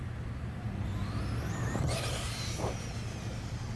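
Electric RC truck motor whining, rising in pitch as it speeds up, then a hard thump a little past one and a half seconds in and a lighter knock under a second later, with the whine falling away afterwards.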